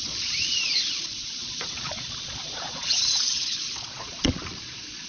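Short bursts of splashing and trickling water as a hooked longnose gar thrashes at the surface beside a kayak, with a single sharp knock about four and a half seconds in.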